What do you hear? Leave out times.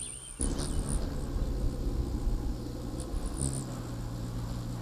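Rufous hummingbirds at a feeder.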